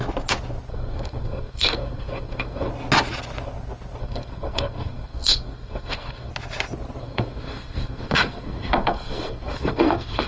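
Plastic lever-type wire connectors being handled, their levers snapping open and shut on the test cables: several sharp clicks, the loudest about five and a half seconds in, with softer handling noise between.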